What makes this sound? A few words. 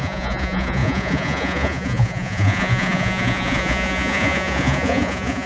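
truck engine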